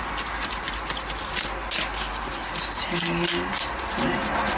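A deck of tarot cards shuffled by hand: soft rustling with scattered sharp card snaps. A person hums briefly about three seconds in.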